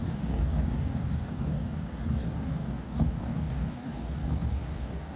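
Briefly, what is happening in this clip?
Floodwater rushing along a street, a steady noisy rush with a heavy low rumble.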